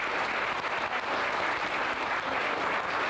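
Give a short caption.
Audience clapping steadily for a trophy presentation.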